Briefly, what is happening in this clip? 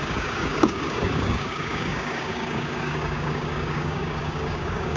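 Iveco truck's diesel engine idling steadily.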